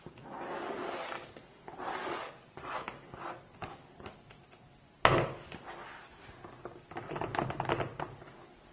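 Silicone spatula scraping chopped chocolate off a plastic cutting board into a plastic mixing bowl, the pieces rattling as they fall, with one sharp knock against the bowl a little past halfway. Near the end the spatula scrapes and stirs the chocolate into the cookie dough.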